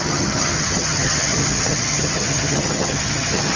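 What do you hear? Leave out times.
Skid steer loader with a rotary sweeper attachment running.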